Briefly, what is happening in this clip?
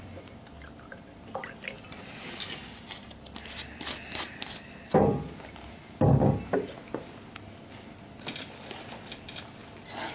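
A drink poured from a bottle into a glass, with a few sharp glass knocks.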